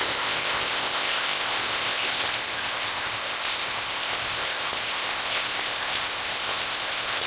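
Steady rain falling, with faint scattered ticks of individual drops.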